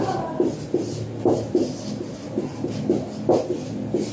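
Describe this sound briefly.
Marker pen writing on a whiteboard: short, quiet strokes in an uneven rhythm.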